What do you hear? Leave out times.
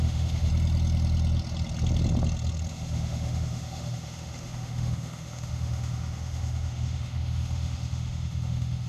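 Cessna 177RG Cardinal's four-cylinder engine and propeller running during its takeoff.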